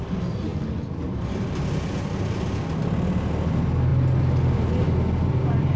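Interior sound of a MAZ 206.085 city bus under way: its Mercedes-Benz OM904LA four-cylinder turbodiesel drones steadily with road noise. The engine note grows louder about four seconds in.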